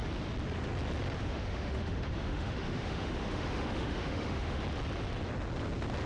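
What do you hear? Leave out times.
2001 Ford Mustang GT's V8 engine running hard through an autocross run, loud, mixed with wind rushing over the microphone.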